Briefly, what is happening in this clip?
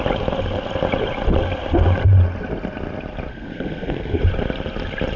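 Flowing water of a shallow rocky stream heard from under the water, with a steady hum and a few knocks.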